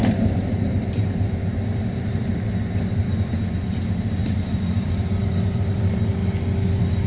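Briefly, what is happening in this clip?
Steady low rumble and hum of a Mugunghwa-ho diesel-hauled passenger train standing idle.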